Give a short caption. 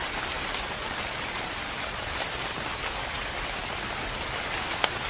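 Steady rain falling on tree leaves, an even hiss with a few sharper drop ticks here and there.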